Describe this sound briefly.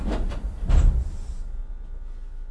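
Tokyu 9000 series train standing at a platform: a few clicks.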